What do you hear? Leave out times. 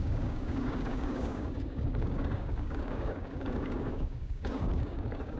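Wind buffeting the microphone as a mountain bike rolls quickly down a dirt trail, with a steady low rumble from the tyres and a few small knocks and rattles from the bike.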